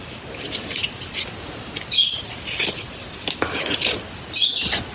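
Scissors snipping damaged leaves off a peperomia: two crisp cuts, about two seconds in and near the end, with fainter clicks of the blades between.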